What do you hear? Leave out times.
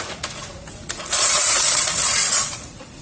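Hard plastic toy parts clicking and scraping as a Playmobil police boat is pushed and fitted onto its trailer.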